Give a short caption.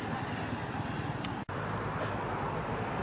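Road traffic noise.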